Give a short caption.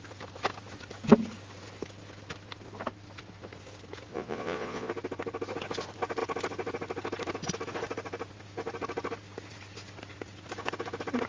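Handling of plastic covering film and small hand tools on a workbench: scattered clicks and taps.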